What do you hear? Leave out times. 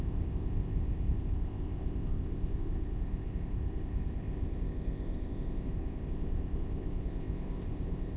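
Cabin noise inside a Boeing 747 on its landing rollout: a steady low rumble that slowly eases as the jet slows down on the runway.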